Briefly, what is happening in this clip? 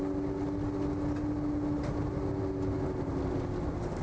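Routemaster double-decker bus running along, its engine and drivetrain heard from the front seat of the upper deck.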